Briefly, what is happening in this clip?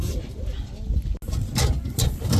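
Metal spatula clinking and scraping on a domed iron saj griddle as thin flatbread is turned over a wood fire, with irregular sharp clicks and knocks throughout.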